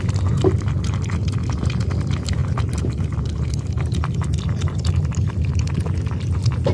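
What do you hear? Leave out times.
Several puppies lapping milk from a metal basin: a continuous run of quick, wet clicking laps.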